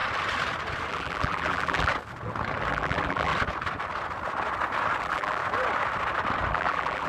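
Steady rushing noise aboard a moving tour boat, its engine and the water along the hull blended together, with a brief drop about two seconds in.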